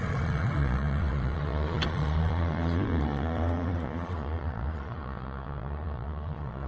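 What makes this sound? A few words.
engine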